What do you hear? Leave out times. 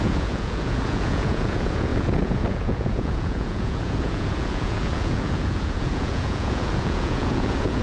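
Steady wind buffeting the microphone over the wash of open-sea waves, a heavy, low noise that swells and eases slightly.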